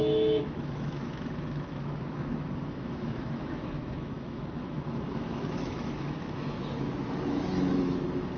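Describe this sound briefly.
Steady road and traffic noise from a car drive.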